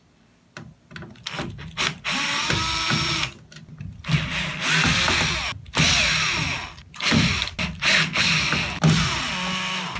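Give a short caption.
Cordless drill-driver backing out the screws that hold an LED circuit board in a ceiling light fixture: about six short runs of motor whine that rise and fall in pitch. After them come light clicks and knocks as the loosened board is handled and taken down.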